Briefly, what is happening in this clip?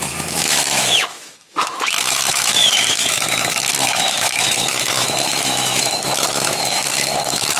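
Brush cutter running at speed, its high whine rising and falling.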